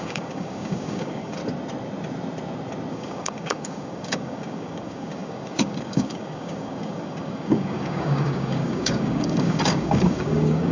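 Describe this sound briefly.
Inside a moving car: steady engine and road noise with a few sharp clicks.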